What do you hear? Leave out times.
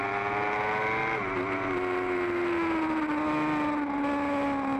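Kawasaki Ninja ZX-10R's inline-four engine running hard at high revs on track, heard from on the bike.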